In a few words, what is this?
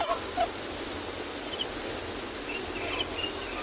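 bird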